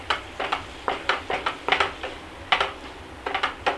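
Wooden spatula clacking and scraping against a non-stick frying pan as crumbled paneer is stirred into fried onion and tomato: short irregular knocks, about three a second. A faint low hum runs underneath.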